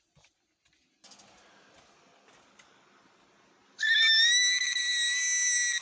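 A loud, very high-pitched scream held for about two seconds, starting a little past halfway and dropping off sharply at the end: a person screeching in a voice for a puppet.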